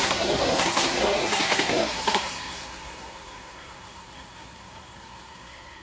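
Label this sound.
train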